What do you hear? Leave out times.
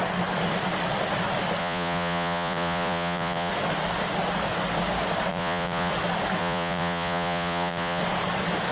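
Shallow water rushing steadily down a concrete spillway, a constant, even rushing noise.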